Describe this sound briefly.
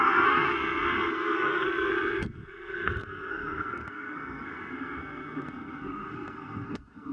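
Sound recorded by a camera underwater in shallow sea water.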